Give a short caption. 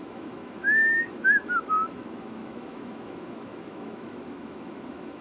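A person whistling a short tune in two brief phrases of a few notes each.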